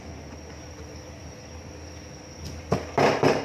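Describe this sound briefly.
Stone mortar and pestle pounding.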